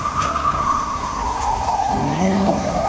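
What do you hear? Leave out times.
Emergency vehicle siren in a slow wail.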